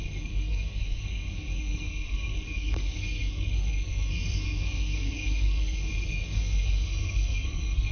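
Steady low rumble of a distant approaching freight train's diesel locomotive, with a faint steady high hiss over it.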